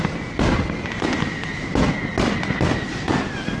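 Fireworks going off: sharp cracks and pops at irregular intervals, about two a second, over a hiss, with a faint steady high whistle underneath.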